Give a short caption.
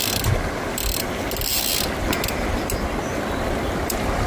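Fishing reel ratcheting irregularly under the pull of a hooked sturgeon, over a steady wash of river water.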